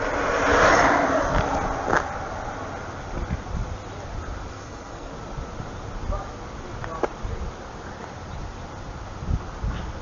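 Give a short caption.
Wind rumbling on a handheld camera's microphone.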